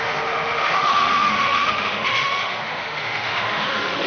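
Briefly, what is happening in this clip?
Stock car engines running hard in a race.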